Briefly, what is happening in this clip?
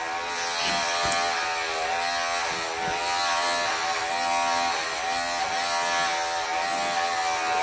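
Wahl electric pet clippers running steadily through a Persian cat's long coat, a buzzing hum whose pitch dips slightly now and then as the blade meets the fur.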